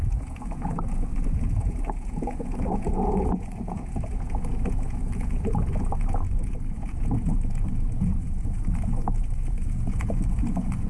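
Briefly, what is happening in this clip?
Water moving against a GoPro camera's waterproof housing underwater: a muffled low rumble with frequent small knocks and clicks.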